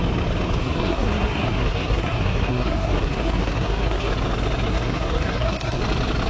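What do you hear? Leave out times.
English Electric Class 50 diesel locomotive 50015, its 16-cylinder engine working hard under full power ('thrash') as the train accelerates. A deep, steady engine drone sits under a high whine that climbs steadily in pitch.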